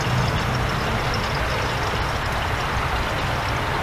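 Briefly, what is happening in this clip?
Dexcool antifreeze pouring from a plastic jug into an engine's coolant reservoir, a steady running hiss of liquid over a low hum.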